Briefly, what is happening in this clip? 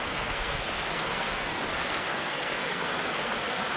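Snow-fed mountain creek rushing over a rocky bed.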